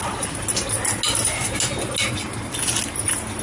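Soaked rice being tipped into a pot of boiling milk, with a string of sharp metallic clinks of a utensil knocking against the aluminium pot. The loudest clinks come about a second and a half and one and a half seconds in.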